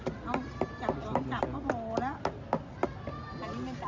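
Wooden pestle pounding papaya-salad (som tam) ingredients in a mortar, about four strokes a second, stopping about three seconds in.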